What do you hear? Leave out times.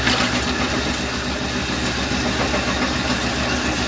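Potter's wheel running with a steady low mechanical hum while a plate is thrown on it.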